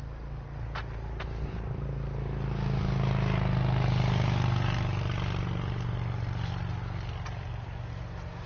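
Engine of a slowly driven vehicle running, a low steady drone that swells about two and a half seconds in and then eases, with a few faint clicks.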